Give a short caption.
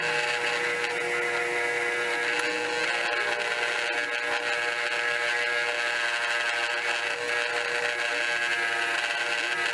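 Small bench grinder running steadily with a wire wheel, the steel head of a ball peen hammer held against it to clean it: a steady motor hum under a dense wiry hiss, the pitch wavering now and then as the head is pressed in and moved about.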